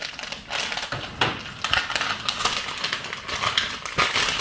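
Crinkly plastic blind-bag packaging being snipped open with scissors and handled, a dense run of irregular crackles and snips.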